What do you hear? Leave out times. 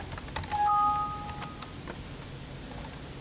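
Computer keyboard keystrokes and mouse clicks, scattered and irregular.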